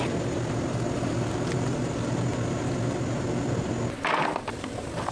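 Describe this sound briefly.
Crisp fried food and nuts being handled in stainless steel trays: crunchy rustling.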